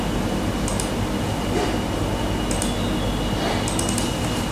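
A few faint, scattered clicks from a computer's mouse and keys over a steady low hum.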